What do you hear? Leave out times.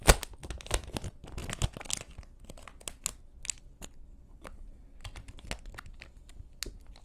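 Clear plastic wrapper on a kneaded rubber eraser being picked at, torn and peeled off by hand: irregular crinkling and tearing, with a couple of sharper crackles, as the tight wrapper proves hard to get off.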